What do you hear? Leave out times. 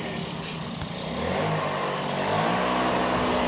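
Yamaha Passola SA50 moped's small two-stroke engine running.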